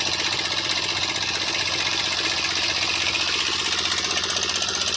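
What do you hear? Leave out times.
A small fishing boat's inboard engine running steadily while the boat is under way.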